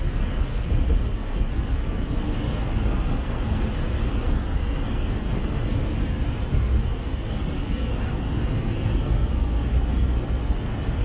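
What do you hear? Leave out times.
Car driving in traffic, heard from inside the cabin: a steady low rumble of road and engine noise, with faint scattered ticks above it.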